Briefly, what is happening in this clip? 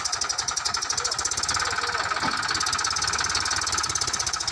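Eicher 333 tractor's diesel engine running steadily under load as it pulls a trolley heaped with gravel, with a fast, even clatter of firing strokes.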